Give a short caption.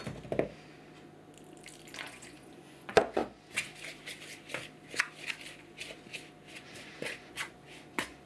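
Fingers rubbing and crumbling dampened instant mashed potato against the sides of a plastic mixing bowl, as the mash turns to breadcrumb-like clumps on its way to a dough: a stream of small, irregular crackles and taps.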